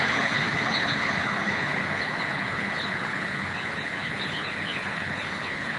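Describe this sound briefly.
Steady outdoor background hiss with a few faint, short, high bird chirps scattered through it.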